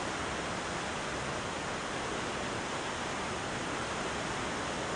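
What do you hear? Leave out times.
Huka Falls: a large volume of river water thundering over the falls and churning in the pool below, a steady, unbroken rush.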